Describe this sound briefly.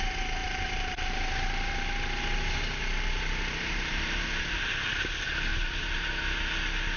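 Go-kart engine running hard, its pitch climbing as it accelerates and falling back as it slows into corners, over and over.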